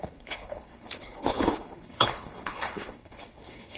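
Metal spoon and chopsticks clinking lightly against ceramic bowls and plates in scattered short clicks, with a few soft chewing noises between them.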